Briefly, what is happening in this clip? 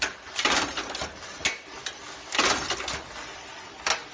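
Riveting press setting rivets through a folding ladder's metal hinge plates, heard as repeated sharp metallic knocks and clinks in clusters.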